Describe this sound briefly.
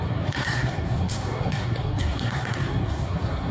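Small plastic clicks and taps from handling the battery box of a battery-operated LED string light while batteries go in.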